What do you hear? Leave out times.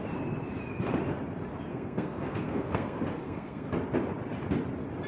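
New Year's Eve fireworks heard from inside a church bell tower: a dense, continuous crackle of pops and bangs at irregular spacing.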